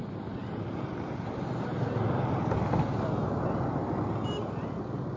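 Distant passing vehicle: a low rushing noise that swells to a peak midway and fades again, with a single faint high chirp near the end.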